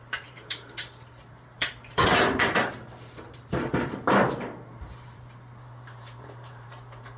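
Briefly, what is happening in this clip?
Clicks, knocks and rustles of small objects being handled.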